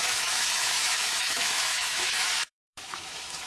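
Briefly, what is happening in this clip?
Breaded chicken pieces with diced onion and red pepper sizzling in oil in a frying pan.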